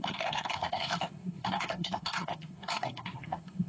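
Computer keyboard typing: quick runs of soft keystrokes in clusters, with brief pauses between them.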